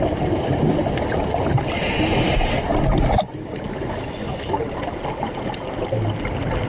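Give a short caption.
Muffled underwater noise from a scuba dive, with the gurgle of a diver's exhaled bubbles.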